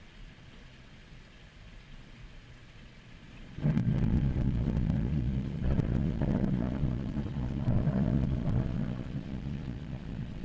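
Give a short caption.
Thunder from a lightning bolt.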